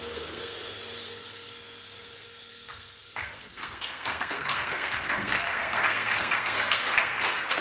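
The jazz quartet's last chord ringing out and slowly fading. About three seconds in, audience applause starts suddenly and builds.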